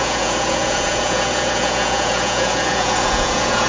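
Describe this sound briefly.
Bandsaw running steadily while resawing a board about eight inches wide, the blade cutting along the length of the board; a constant hum with a steady whine over a noisy hiss.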